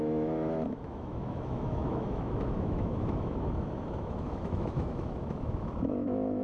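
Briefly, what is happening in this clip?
Enduro motorcycle engine heard from on board the bike, running hard and revving up and down through the gears, its pitch rising and falling, with the throttle briefly shut several times.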